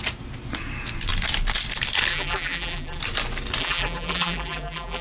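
A 2024 Bowman Baseball trading-card pack's foil wrapper being torn open and crinkled in the hands, a dense run of crackly rustling that eases off near the end as the cards come out.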